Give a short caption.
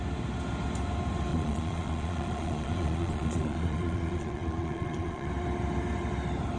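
A diesel locomotive running while standing still: a steady, loud engine rumble with a constant humming whine over it.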